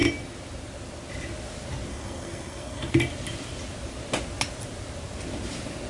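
A few small clicks and taps from hands handling thread, hook and fly-tying vise, the sharpest about two and a half seconds in, over a faint steady room hum.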